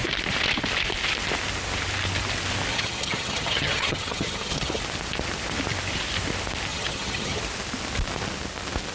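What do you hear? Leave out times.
Hiss and crackle of an old optical film soundtrack, with scattered clicks and pops over a faint low hum.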